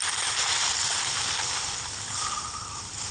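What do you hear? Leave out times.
Wood fire crackling steadily in a small folding steel wood-burning stove, a dense run of small pops and snaps.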